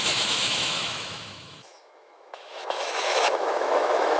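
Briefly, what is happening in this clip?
Homemade fuses and small sugar rocket motors hissing as they burn on a rocket sledgehammer's head, in two bursts split by an edit.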